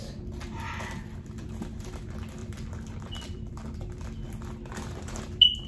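Crunchy Hot Fries corn snacks being chewed, with the foil snack bag crinkling: a run of small dry crackles. Near the end comes a single sudden high-pitched squeak, the loudest sound.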